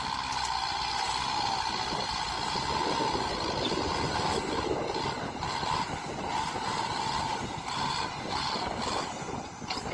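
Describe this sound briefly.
Kubota M-series tractor's diesel engine running under load as its front blade pushes soil, a steady drone whose loudness dips and swells a few times.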